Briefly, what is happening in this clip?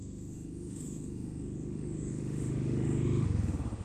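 Engine of a motor vehicle on a nearby road.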